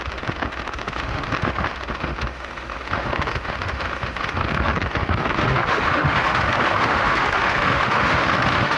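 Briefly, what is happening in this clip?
Steady rushing road noise of a moving vehicle: wind and tyres on the road.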